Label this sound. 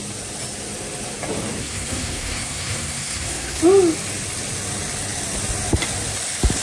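frying food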